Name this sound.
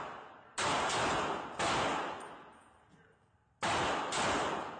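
pistol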